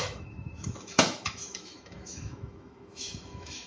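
Metal clicks and short scrapes as a hand tool works against an aluminium LED downlight housing and its spring clip, with one sharp click about a second in.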